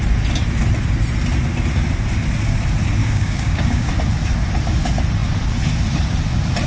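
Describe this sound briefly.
Miniature park train's carriages rolling past on their track: a steady low rumble with a few faint clicks.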